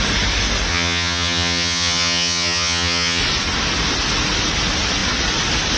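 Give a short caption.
Steady rushing water noise from heavy rain and flood water running over a waterlogged road as cars wade through it.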